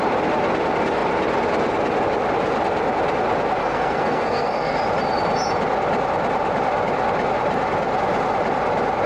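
Train running on the rails: a steady rolling rumble with a faint brief high squeal about halfway through.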